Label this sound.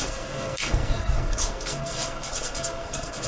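pen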